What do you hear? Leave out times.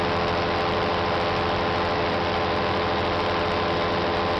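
Paramotor engine and propeller running steadily in flight at a constant throttle, loud and even, with no change in pitch.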